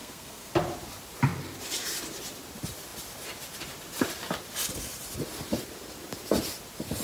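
Handling noises: two sharp knocks about half a second in as the webcam is set down on a wooden desk, then the rustling and light taps of a paper quick-start booklet being picked up and opened.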